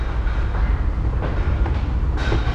Elgar Road, Reading, UK - Construction site building sounds
The continuing progress of 112 new homes being built across the river from where i live. Sony M10 with custom made boundary device using a pair of Primo omni mics.
July 2018